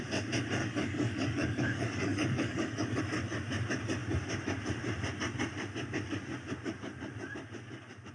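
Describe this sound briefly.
Steam locomotive: a burst of hissing steam, two short whistle blasts.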